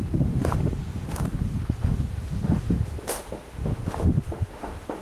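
Footsteps of someone walking from gravel onto a tiled porch and floor, a few sharper steps standing out at uneven spacing, over a low steady rumble.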